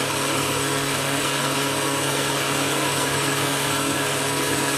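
Steady low hum with an even hiss over it, unchanging throughout: background noise with no speech or other events.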